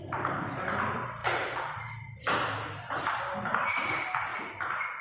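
Table tennis rally: the celluloid ball clicking back and forth off the paddles and table, a quick run of sharp ticks about two a second, each with a short echo.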